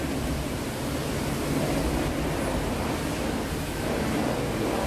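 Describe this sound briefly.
Steady rushing noise of a car wash bay, even and unbroken.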